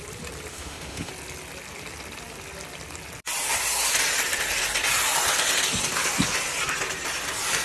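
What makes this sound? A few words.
frying pan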